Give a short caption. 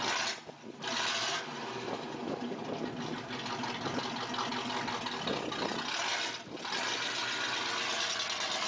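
1980 Camaro Z28's 305 V8 running loud through open headers with no mufflers, driven and revved, the sound dropping back sharply several times between pulls.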